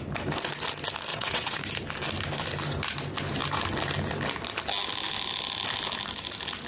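Many small clicks and rattles as peanuts are dropped by hand onto a stone mortar holding chili sauce and papaya, followed about five seconds in by a steadier rustle lasting under two seconds.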